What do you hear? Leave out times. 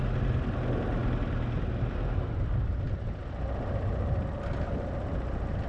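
A vehicle being driven: steady engine and road rumble, with the engine pitch rising and falling.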